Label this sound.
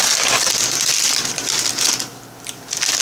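paper wrapper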